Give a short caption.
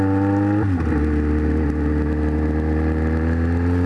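Kawasaki Z1000's inline-four engine accelerating through the gears.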